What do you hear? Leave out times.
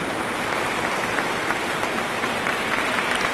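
A large crowd applauding: audience and performers clapping together.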